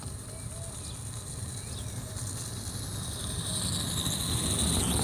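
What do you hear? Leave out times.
Gauge 1 live-steam Accucraft LSWR B4 tank locomotive and its tank wagons running along the garden track.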